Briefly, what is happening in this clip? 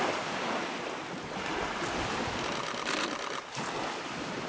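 Steady rush of water: small lake waves and creek current breaking over a shingle shore, rising and falling in loudness.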